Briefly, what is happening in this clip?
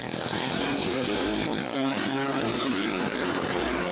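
Supermoto motorcycle engines revving hard as the bikes ride through bends, the engine note stepping up and down in pitch as they accelerate and ease off.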